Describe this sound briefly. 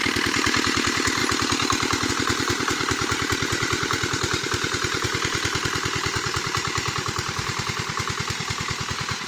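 Small single-cylinder stationary diesel engine running steadily at a fast even beat, driving the power spray pump for pesticide spraying.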